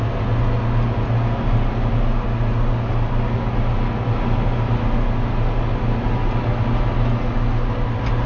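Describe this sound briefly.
John Deere 6140M tractor's four-cylinder diesel running steadily at about 1750 rpm under load, pulling a field cultivator, heard from inside the cab as a steady low drone.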